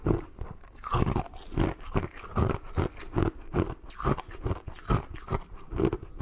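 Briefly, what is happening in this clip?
Hard clear ice being bitten and chewed close to the microphone.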